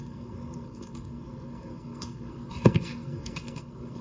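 Small clicks and taps of hands handling bread, bacon and a plastic bottle on a kitchen countertop, with a louder knock about three seconds in and a few light ticks after it, over a faint steady hum.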